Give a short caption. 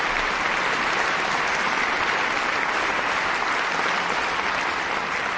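Audience applauding in a hall.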